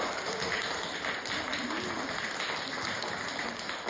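Applause from a small audience: many hands clapping in a dense, steady patter, with voices mixed in.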